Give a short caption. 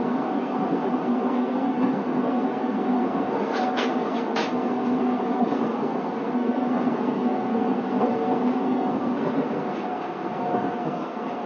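Running sound heard inside a Fukuoka City Subway 2000 series train car: a steady rumble of wheels on rail under a steady motor whine.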